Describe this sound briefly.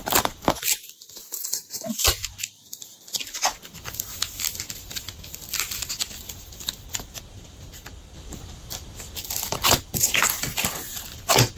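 Glossy slime being kneaded, squeezed and pulled apart by hand in a glass dish, giving sticky pops and crackles.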